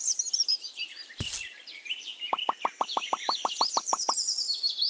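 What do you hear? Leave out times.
Birds chirping and singing.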